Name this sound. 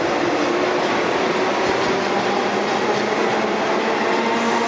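electric train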